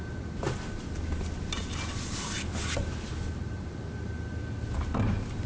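Soft rustling and rubbing as a felt mat is handled and laid onto a turntable platter, then a single sharp knock about five seconds in, the loudest sound.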